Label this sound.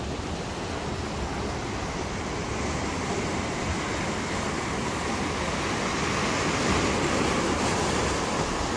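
ocean waves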